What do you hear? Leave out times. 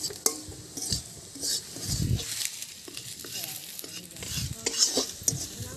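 Metal spatula stirring and scraping small fish and raw mango pieces frying in oil in a metal wok, with steady sizzling and irregular scrapes and clicks of the spatula against the pan.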